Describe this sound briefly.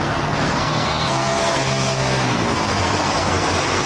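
Steady rumble of road traffic.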